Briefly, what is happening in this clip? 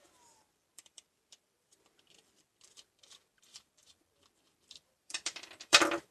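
Handling noise of a Dremel 3000 rotary tool being unscrewed and opened: scattered clicks and light knocks of its plastic housing and a screwdriver.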